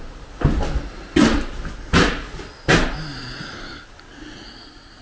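Slow footsteps across the floor of a derelict motel, about one step every three quarters of a second, four steps that stop about three seconds in.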